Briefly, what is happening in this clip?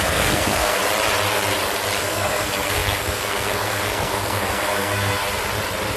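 DJI Agras MG-1S agricultural spraying drone's rotors humming steadily in flight.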